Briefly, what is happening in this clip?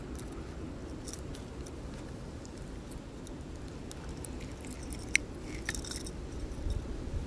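Small metallic clicks and jingles of a metal blade lure.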